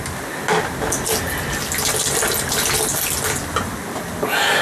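Water poured from a small cup over a freshly blued steel air-rifle barrel, trickling and dripping into a bucket as the bluing is rinsed off, with a light knock about half a second in.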